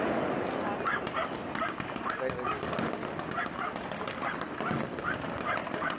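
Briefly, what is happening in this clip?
Fireworks display.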